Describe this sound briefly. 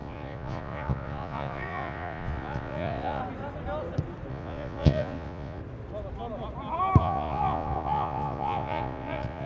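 Football players shouting and calling to each other on the pitch in short bursts, with a few sharp thuds of the ball being kicked.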